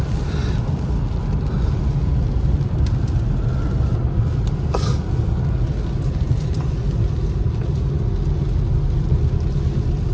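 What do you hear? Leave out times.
A car driving on a rain-wet road, heard from inside the cabin: a steady low rumble of engine and tyres.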